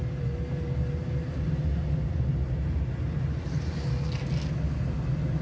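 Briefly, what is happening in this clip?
Steady road noise from inside a moving car.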